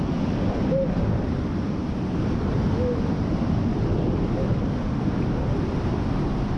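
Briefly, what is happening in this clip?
Water rushing and splashing around an inner tube sliding through a ProSlide Tornado tube slide and its funnels, with wind noise on the microphone.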